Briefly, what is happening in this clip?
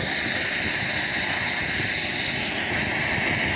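RC jet's model turbine engine running loud and steady.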